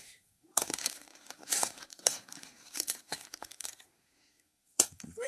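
Plastic toy packaging crinkling and crackling as it is handled and torn open: a run of sharp crackles and clicks for about three seconds, then a brief rustle near the end.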